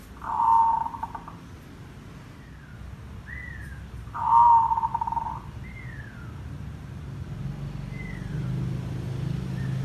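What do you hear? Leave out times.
Zebra dove (merbok) cooing.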